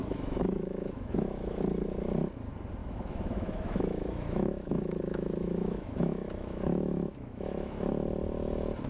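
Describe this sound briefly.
Big-bore KTM 690's single-cylinder engine under way on a trail ride, its note rising and falling with the throttle and dropping off briefly a few times.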